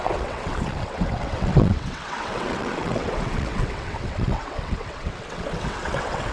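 Strong gusty wind buffeting the microphone, with waves washing over the rocks underneath.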